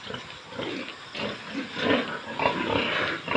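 Pigs in their pens calling in short, irregular bursts that come thicker near the end.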